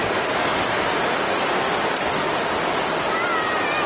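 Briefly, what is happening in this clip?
Steady wash of ocean surf breaking on a sandy beach.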